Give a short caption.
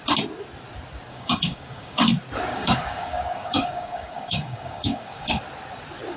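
Computer mouse clicks and laptop keyboard keystrokes.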